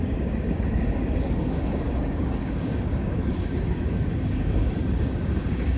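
Freight cars of a passing train (autoracks, boxcars and covered hoppers) rolling by on steel wheels. It is a loud, steady rumble of wheels on the rails.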